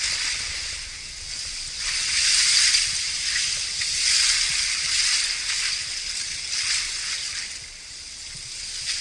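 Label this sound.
water and ice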